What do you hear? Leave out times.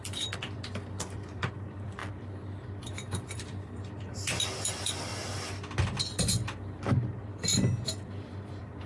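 Small metal repair tools and saxophone parts clinking and tapping on a workbench.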